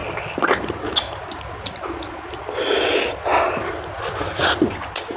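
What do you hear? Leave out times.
Close-up mouth sounds of a man eating mutton curry with his fingers.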